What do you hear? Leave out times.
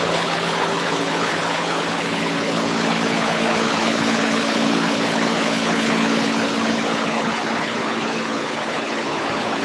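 Steady hum and hiss of shipboard ventilation and machinery.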